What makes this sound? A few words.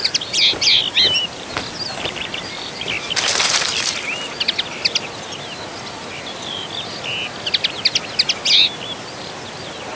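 bird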